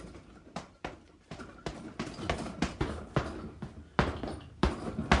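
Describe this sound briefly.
Gloved punches landing on a hanging heavy bag, sharp irregular hits.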